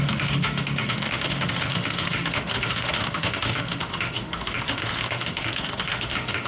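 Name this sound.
mechanical keyboard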